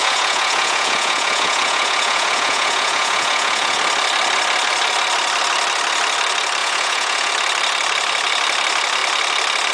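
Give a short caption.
Caterpillar 3176 inline-six diesel truck engine idling steadily.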